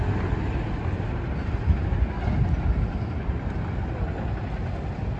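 Large box truck's diesel engine running at low speed as it pulls slowly past, with a steady low engine sound and the noise of other heavy traffic.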